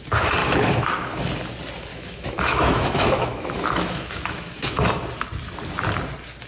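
Gloved hands squeezing and pressing crumbled reformed chalk powder: soft, powdery crunching in several short bursts, with a few sharper crackles.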